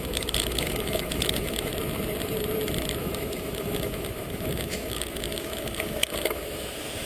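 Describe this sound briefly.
Wind rushing over an action camera's microphone and mountain bike tyres rolling on tarmac make a dense, low rumble that eases off gradually as the bike slows.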